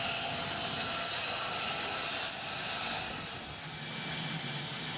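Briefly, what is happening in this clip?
Taxiing jet fighters, among them an F-35A with its single F135 turbofan: the engines' high whine at low power, several whistling tones that drift up and down in pitch over a steady rush.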